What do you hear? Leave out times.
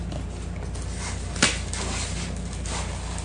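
Cardboard gift box being handled and opened.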